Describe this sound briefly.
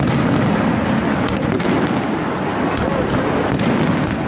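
Aerial fireworks going off in rapid succession: a continuous din of shell bursts with many sharp, irregular bangs and crackles.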